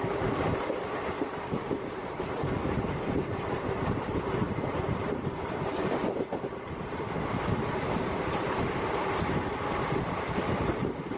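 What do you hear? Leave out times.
Passenger train running on the rails, heard from on board: a steady loud rumble, with the wheels clattering over the track throughout.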